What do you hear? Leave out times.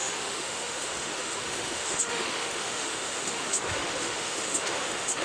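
Thin, high calls of long-tailed tits, about a dozen short chirps scattered through, over a steady rushing hiss.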